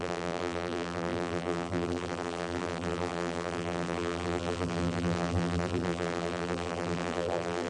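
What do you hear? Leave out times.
Wind buffeting the microphone in irregular low rumbling gusts over a steady rushing noise.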